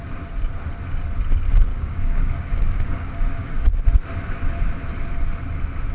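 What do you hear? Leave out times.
Mountain bike ridden fast down a dirt forest trail: heavy wind buffeting on the bike-mounted camera's microphone over the rolling hiss of tyres on dirt, which swells and fades with speed, and scattered knocks and rattles from the bike over bumps.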